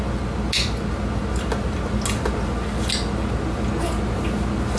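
Sipping a frappuccino through a straw and tasting it: a few short, sharp mouth smacks over faint room hum.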